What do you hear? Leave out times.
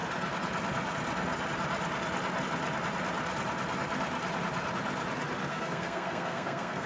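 50-inch Bullard Spiral Drive vertical turret lathe running under power with everything going at once: a steady mechanical drone of motor and gearing, with a faint steady whine held through it.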